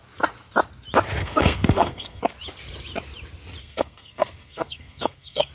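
Mother hen pecking corn off bare dirt in a string of quick sharp taps, with her clucks and the faint high peeping of newly hatched chicks.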